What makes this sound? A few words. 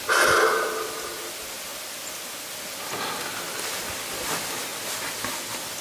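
breath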